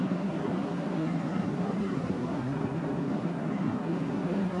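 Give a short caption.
Ferry's engines running with a steady low drone as the ship pulls away from the quay and gets under way, with propeller wash churning.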